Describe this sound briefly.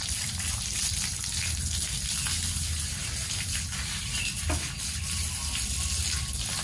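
Water splashing steadily over a fixed-gear bicycle as it is doused to rinse it, with irregular splatters throughout.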